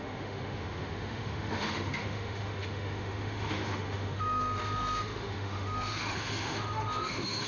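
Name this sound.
excavator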